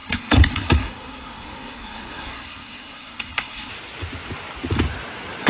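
Sharp knocks and clicks over a faint steady hiss: a quick cluster of four or five about half a second in, a few light ticks after that, then one loud knock near the end.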